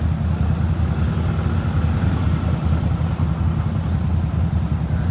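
Mud-caked side-by-side UTV's engine running at low, steady revs: a continuous deep rumble.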